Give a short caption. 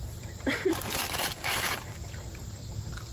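Insects chirping in a steady, high-pitched chorus over a low background rumble.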